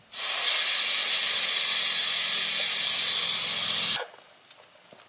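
Air hissing out of a motorcycle tyre's valve as the tyre is deflated to be taken off the rim. It is a loud, steady hiss that starts abruptly, lasts about four seconds and cuts off suddenly.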